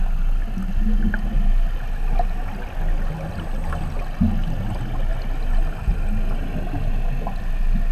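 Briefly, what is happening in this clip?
Underwater sound of scuba divers breathing through their regulators, a steady bubbling, gurgling rumble of exhaled air that swells and eases irregularly.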